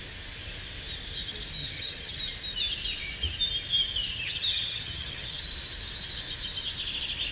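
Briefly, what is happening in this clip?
Several birds chirping and singing at once over a faint, steady background hiss, the calls thickening and thinning in waves.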